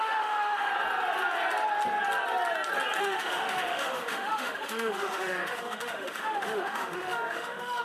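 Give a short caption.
Small crowd of football spectators and players shouting and cheering a goal.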